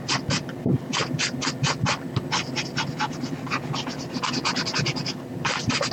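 Washable felt-tip marker drawn across a paper coffee filter in a quick run of short strokes, about four or five a second, faint.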